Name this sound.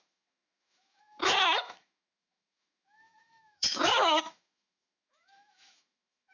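macaw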